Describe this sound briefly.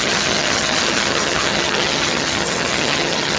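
Freight train of covered hopper cars rolling past: the steady noise of steel wheels running on the rails.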